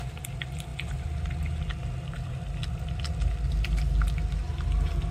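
Tabby cat lapping and licking a thin liquid treat from a ceramic bowl: a run of small, quick, wet clicks, irregular and faint.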